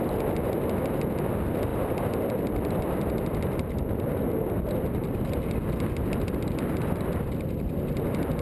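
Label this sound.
wind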